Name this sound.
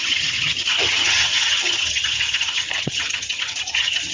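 frying oil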